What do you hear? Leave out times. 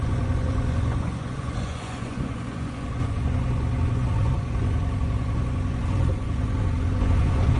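An engine idling steadily with an even, low hum.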